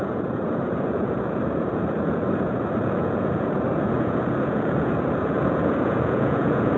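A steady engine-like rumbling rush with no clear pitch, slowly growing louder.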